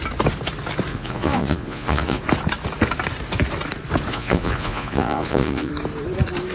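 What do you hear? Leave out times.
Footsteps clicking and scuffing on a stony dirt trail as several people walk in single file.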